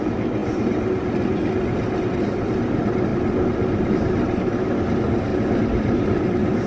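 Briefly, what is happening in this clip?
Ceiling-fan motor running as a Bedini SG monopole pulse motor, spinning its magnet wheel steadily: a continuous whir with a low hum running through it.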